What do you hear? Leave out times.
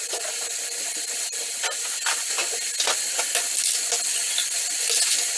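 Sliced onion rings sizzling in fat in an open pressure cooker pot, browning with a dash of soy sauce.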